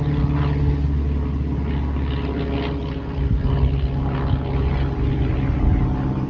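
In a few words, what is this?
engine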